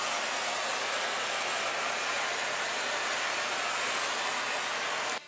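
Gas torch flame hissing steadily while it heats a stainless steel header collector to soften it for forming onto the primary tubes. The hiss cuts off abruptly near the end.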